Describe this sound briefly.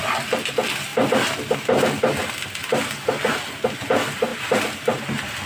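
Spatula stirring and pressing mashed-potato masala around a nonstick kadai.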